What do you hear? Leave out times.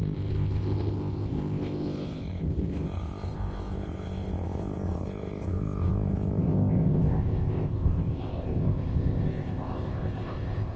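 Pit bike engines racing, their pitch rising and falling over and over as the riders work the throttle, several engines overlapping.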